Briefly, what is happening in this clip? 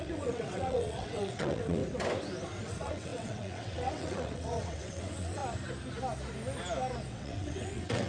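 Electric 1/10-scale RC GT cars racing on an indoor carpet track: faint motor whines sweeping up and down as they accelerate and brake, over a steady background of people talking.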